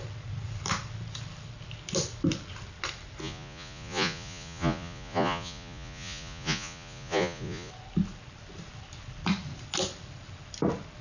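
Black slime being pressed and squeezed by hand on a hard tile board, giving a string of irregular sharp clicks and pops, roughly one or two a second.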